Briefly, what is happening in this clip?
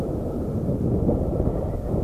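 Wind rushing over the microphone during a downhill mountain-bike ride, mixed with the rumble and rattle of the bike's tyres on a stony dirt trail.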